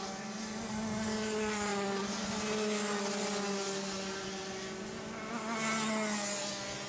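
Several Rotax Junior racing karts' single-cylinder 125 cc two-stroke engines running past in a group, more than one pitch at once. The pitch sags as they take the corners and climbs again as they accelerate out, the sound swelling as karts come close about one, three and six seconds in.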